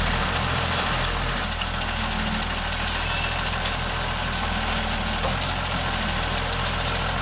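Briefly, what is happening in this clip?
John Deere 3650 tractor's six-cylinder diesel engine running steadily while it drives a hydraulic log-loading crane.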